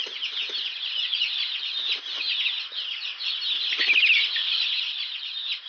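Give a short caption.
Small birds chirping and twittering densely, many quick chirps overlapping, with a few short rustles.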